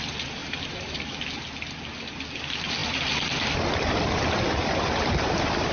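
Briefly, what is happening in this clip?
Heavy rain falling.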